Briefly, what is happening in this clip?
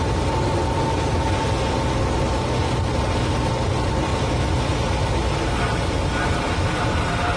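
Cessna 182RG's engine and propeller drone heard inside the cockpit on final approach.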